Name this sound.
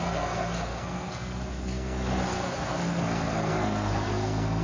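tractor engine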